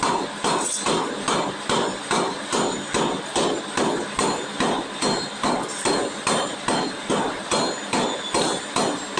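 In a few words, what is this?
forging hammer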